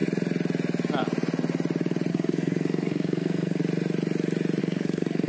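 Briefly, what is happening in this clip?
Honda Revo motorcycle's single-cylinder four-stroke engine running steadily under way.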